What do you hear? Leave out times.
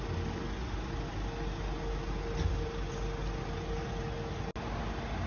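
Truck diesel engine idling steadily with a constant hum.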